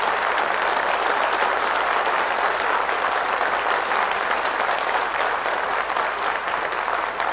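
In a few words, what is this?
audience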